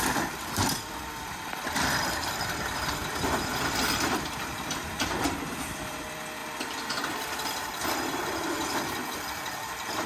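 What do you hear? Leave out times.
Mack LR garbage truck with a McNeilus ZR automated side-loader arm at work. The engine and hydraulics run steadily while the arm grabs, lifts and empties wheeled trash carts.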